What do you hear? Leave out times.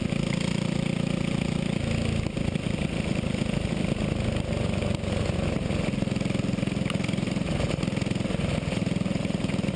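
Racing go-kart engine heard close from the kart itself, running hard at track speed, its note dropping and climbing again several times as the driver lifts off and accelerates through the corners.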